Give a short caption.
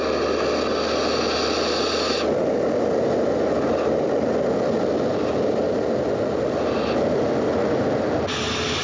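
Steady rushing noise of a film lightning-effect machine firing: aluminium powder blown up a hose and burning in a bright flare at the top of a pole.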